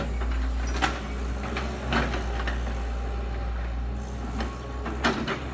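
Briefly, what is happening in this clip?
Kobelco crawler excavator's diesel engine running, its low rumble rising and falling as the hydraulics load up while it digs, lifts and swings its bucket, with a few sharp knocks along the way.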